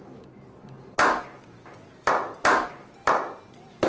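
Slow clap: a small group of people clapping together, single sharp claps about a second apart at first, coming faster near the end.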